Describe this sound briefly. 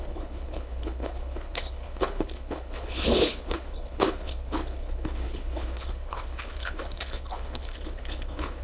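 Close-up chewing of a homemade egg burger with raw cabbage.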